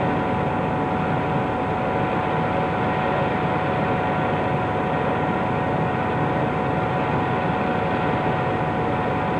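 Steady background hiss and hum with a few thin constant tones, unchanging throughout and with no speech or distinct events.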